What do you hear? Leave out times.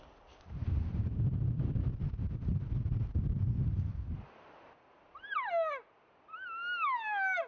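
Elk calls blown by a hunter: three short, falling cow-elk mews.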